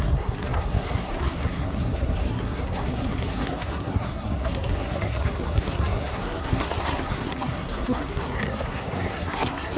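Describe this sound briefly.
Wind rushing over the microphone: a steady low rumble with no clear rise or fall.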